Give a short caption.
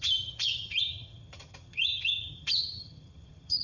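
A caged male sunbird (konin) singing: quick runs of short, sharp chirps, many sliding downward.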